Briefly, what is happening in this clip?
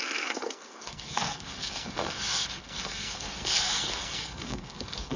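A maroon abrasive pad scrubbing the carbon-coated crown of a forged piston with lubricant: a steady scratchy rasp.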